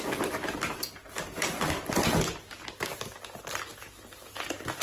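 Plastic food packaging crinkling and rustling as it is handled: an irregular run of crackles and clicks, loudest about two seconds in.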